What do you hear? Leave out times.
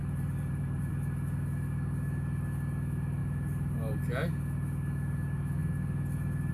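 Steady low drone of an idling diesel truck engine heard inside the cab.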